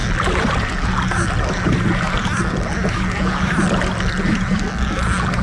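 A boat's motor humming steadily at trolling speed, with water and wind noise around it and faint ticking from a baitcasting reel being cranked in.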